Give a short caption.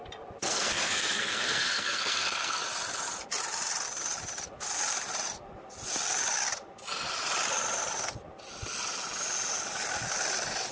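A turning tool cuts a spinning wooden blank on a wood lathe: a continuous scraping hiss as shavings peel off. It drops out briefly several times when the tool eases off the wood.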